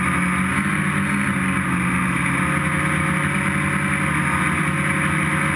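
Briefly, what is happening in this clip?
Gaui 330X quadcopter's electric motors and propellers running steadily in flight, heard from the camera mounted on the craft. The pitch wavers slightly as the motors change speed.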